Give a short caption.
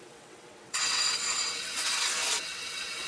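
Table saw blade coasting down after switch-off, a falling whine.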